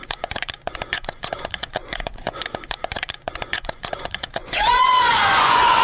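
Rapid, irregular clicking for nearly five seconds, then a kitten's single meow that rises and falls, louder than the clicking, near the end.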